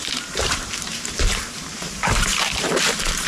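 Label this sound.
footsteps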